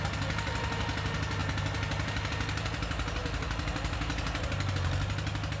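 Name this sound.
bulldozer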